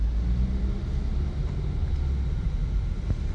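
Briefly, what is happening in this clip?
Low, steady rumble of a car moving slowly in city traffic, heard from inside the cabin.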